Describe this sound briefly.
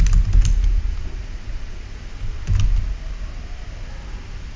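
Typing on a computer keyboard: short runs of key clicks separated by pauses, each run carrying a dull low thud.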